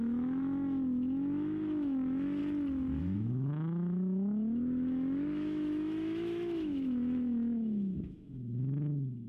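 Volkswagen Mk4 R32's 3.2-litre VR6 engine revving hard as the lifted car spins its wheels and slides in circles on grass. The revs waver high, drop sharply about three seconds in and climb back up, fall away near the end, and give one short blip just before the end.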